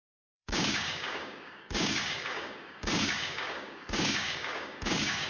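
Five 9mm pistol shots, about a second apart, firing HPR 115-grain jacketed hollow points into denim-covered ballistic gel. Each crack rings out and fades over about a second.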